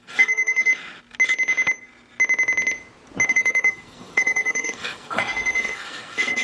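Sony clock radio's alarm going off: loud bursts of rapid beeps, repeating about once a second. A rustle is heard around the middle.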